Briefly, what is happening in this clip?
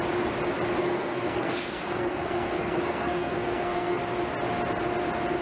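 Steady machinery drone at track level in an underground rail station, with a constant two-note hum.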